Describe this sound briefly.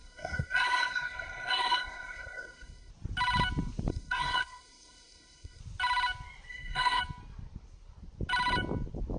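Siemens M65 mobile phone playing a built-in ringtone through its loudspeaker.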